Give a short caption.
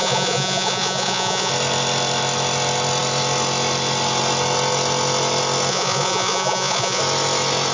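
Electric stone-cutting saw running steadily with a water-cooled blade, grinding through a stone sample pressed against it by hand.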